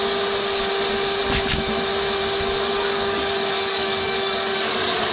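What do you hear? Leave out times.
Vacuum cleaner running steadily while vacuuming van seats: a constant motor whine over a rushing hiss, its pitch wavering slightly at times, with a few short clicks.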